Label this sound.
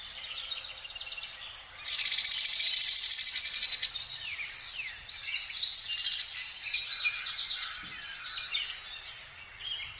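bird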